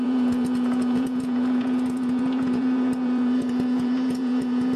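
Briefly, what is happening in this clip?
Electric hot-air popcorn maker running: its fan motor hums steadily, and over it comes a run of light clicks from kernels popping and being blown out of the chute.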